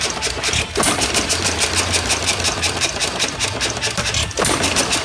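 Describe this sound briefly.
Ajax sideshaft hit-and-miss gas engine running.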